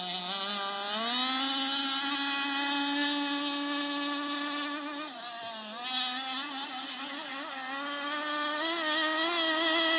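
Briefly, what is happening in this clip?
Radio-controlled catamaran speedboat's motor running at speed as a high-pitched drone. It drops and climbs in pitch several times as the throttle is eased and opened again.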